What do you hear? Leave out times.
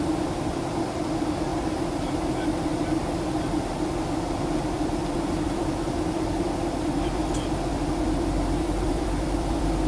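Steady cabin noise inside a Boeing 737-800 airliner in descent: the even drone of engines and airflow heard through the cabin.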